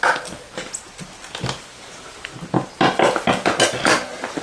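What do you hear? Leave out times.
Metal tyre levers knocking and scraping against a spoked motorcycle wheel's rim as a knobby tyre is worked onto it by hand.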